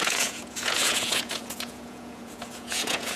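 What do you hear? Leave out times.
Pages of a paper sale flyer being turned and handled, rustling and crinkling in irregular bursts, with a faint steady hum underneath.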